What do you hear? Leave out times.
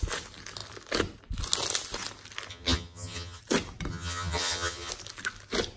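Slime mixed with foam beads and glitter being squished and kneaded by hand, making irregular crackling and popping.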